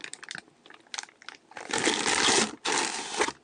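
Clear plastic bag crinkling as a bagged football jersey is handled. There are scattered small crackles at first, then two longer rustling bursts about two and three seconds in.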